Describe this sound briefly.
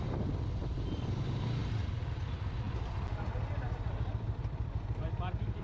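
Motorcycle engine running at a steady low note, heard from the rider's position.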